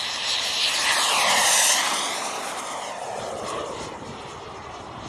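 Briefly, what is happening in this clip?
Turbine of a BVM Ultra Bandit model jet flying a low pass.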